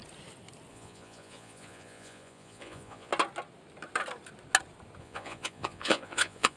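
Empty aluminium beer cans clinking and crinkling against each other as they are picked up and stacked by hand, a quick run of sharp clinks starting about three seconds in.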